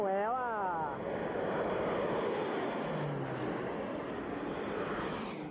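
Single-engine crop-spraying plane flying low overhead, its engine and propeller giving a steady, loud noise whose pitch drops about midway as it passes, then fading near the end.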